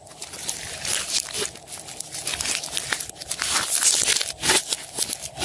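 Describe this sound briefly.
Glossy slime being squeezed, folded and stretched by hand, giving sticky crackles and pops.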